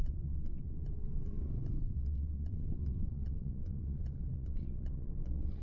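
Car engine and road noise heard inside the cabin while driving: a steady low rumble, with engine pitch rising briefly about one and a half seconds in, and a string of light ticks at about two or three a second.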